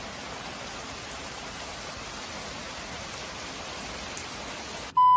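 Steady rain falling, an even hiss that cuts off abruptly near the end. A loud, steady beep takes over for the last half second.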